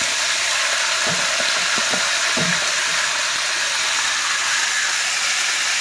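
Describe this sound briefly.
Cubed raw chicken breast hitting a preheated skillet of olive oil.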